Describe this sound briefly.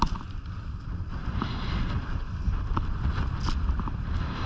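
Wind rushing over a GoPro's microphone while skiing downhill, mixed with skis sliding and scraping on snow.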